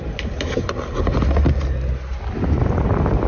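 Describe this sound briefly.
Car cabin noise.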